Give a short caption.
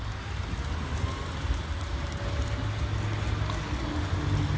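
Steady low rumble of a wheelchair rolling along a concrete footpath.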